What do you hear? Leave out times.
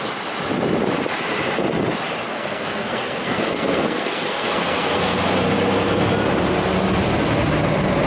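Road traffic: semi trucks and cars passing, with tyre and engine noise.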